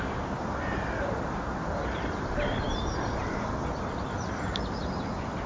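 Outdoor lakeside ambience: steady low background noise with a few faint, scattered bird calls.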